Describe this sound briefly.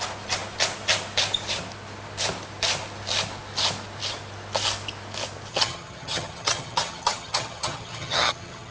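Chef's knife cutting vegetables into fine julienne strips on a plastic cutting board.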